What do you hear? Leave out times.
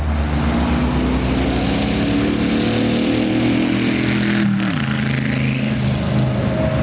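Drag racing car engine running hard down the strip, its note climbing steadily as it accelerates.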